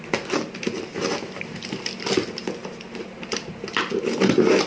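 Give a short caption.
Box cutter blade scoring and slicing through packing tape on a cardboard box.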